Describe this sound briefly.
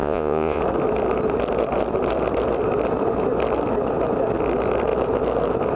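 Steady rush of wind over the microphone and tyre noise from a bicycle rolling at speed over rough, cracked asphalt, heard from a camera mounted low on the bike.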